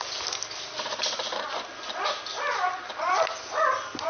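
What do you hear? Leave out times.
Newborn standard poodle puppy nursing, with many short wet smacking clicks of suckling.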